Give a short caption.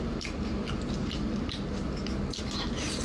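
Close-up mouth sounds of eating.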